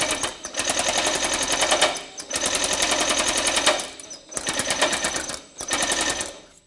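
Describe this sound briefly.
Baileigh MH-19 power hammer pounding sheet metal between its dies in rapid, even strokes.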